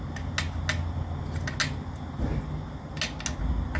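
Light, sharp metallic clicks and taps at irregular intervals as a TPMS tire-pressure sensor's retaining nut is worked off and the sensor is freed from the wheel rim, over a faint steady low hum.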